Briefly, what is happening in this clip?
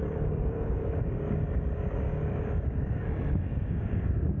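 Vespa scooter's single-cylinder engine running at a steady cruise while ridden.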